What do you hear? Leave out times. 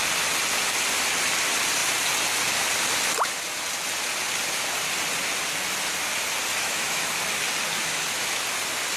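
Heavy rain pouring down on grass and a flooded paved yard, with water running off a roof edge: a steady, dense hiss.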